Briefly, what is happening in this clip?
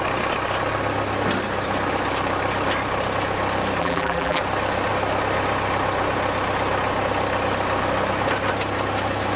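Vintage Priestman Tiger cable excavator's engine running steadily as the machine works its bucket.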